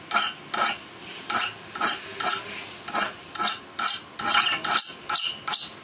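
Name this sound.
file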